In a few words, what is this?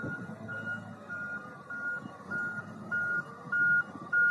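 reversing alarm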